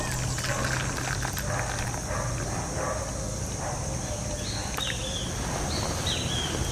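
Coffee being poured from a moka pot into a wooden kuksa cup, over a steady high-pitched drone and a few short, high chirps that fall in pitch.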